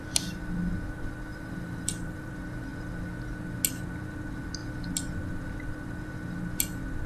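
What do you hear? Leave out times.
About nine sharp computer-input clicks at uneven intervals, over a steady hum with a thin high whine.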